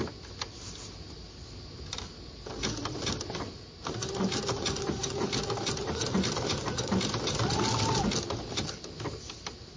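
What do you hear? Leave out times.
Computerized sewing machine stitching a raw-edge appliqué, the needle clicking rapidly over the motor's whine.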